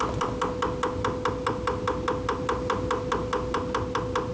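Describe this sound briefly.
GE refrigerator knocking from inside the upper back of the freezer.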